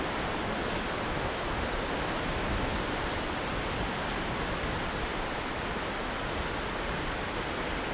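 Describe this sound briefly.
Surf breaking and rolling in on a sandy beach from a choppy sea, a steady rush of noise, with some wind rumbling on the microphone.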